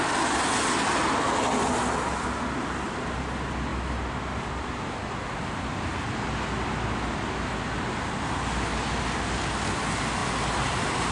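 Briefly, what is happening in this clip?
Road traffic passing on a wet road: a steady tyre hiss that swells as vehicles go by.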